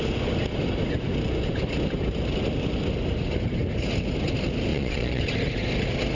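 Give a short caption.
Racing go-kart engine running at speed, its pitch rising and falling again and again as the kart speeds up and slows through the corners.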